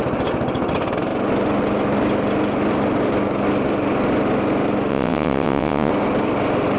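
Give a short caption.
A 12 hp Bolens lawn tractor's engine running loud under load while clearing dense brush.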